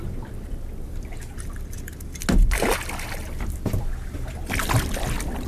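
Water trickling and dripping, with one sharp knock about two and a half seconds in.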